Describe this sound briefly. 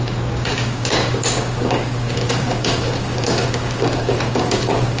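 Irregular clicks, taps and rustles of hands handling the plastic fender liner and its small screws at a C7 Corvette's front wheel well, over a steady low hum.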